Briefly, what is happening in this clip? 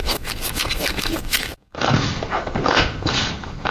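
Rubik's Cube layers being twisted rapidly by hand: a fast run of plastic clicks and clacks.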